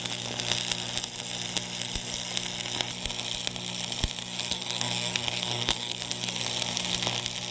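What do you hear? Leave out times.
Electric arc welding a steel chain hook onto a skid steer bucket: the arc crackles and sizzles steadily.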